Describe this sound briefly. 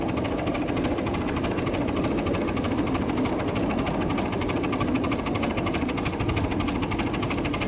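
A 7.5-inch gauge miniature riding train running along its track, with a steady, unbroken rattling rumble from the wheels and cars.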